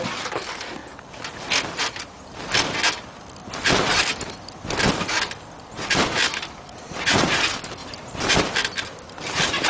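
Someone bouncing on a spring trampoline: each landing stretches the mat and springs, about ten bounces a little over a second apart, the first just after a backflip.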